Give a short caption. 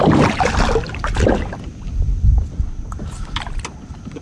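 Handling noise in a small canoe.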